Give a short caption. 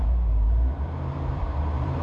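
Volkswagen Golf G60's supercharged 1.8-litre four-cylinder running through its original exhaust, heard at the tailpipes. The revs rise and fall several times.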